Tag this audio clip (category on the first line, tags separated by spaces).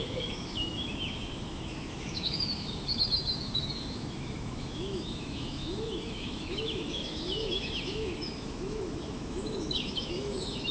Soundscapes > Nature
modified-soundscape natural-soundscape raspberry-pi phenological-recording nature soundscape data-to-sound sound-installation